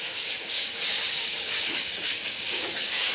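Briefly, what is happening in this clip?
Compressed air hissing from an air-gun nozzle on a coiled air line, blowing water off a freshly washed motorcycle. The hiss is continuous and swells and fades as the nozzle moves over the bike.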